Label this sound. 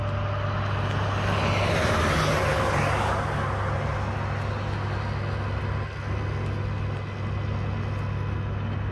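vehicle engine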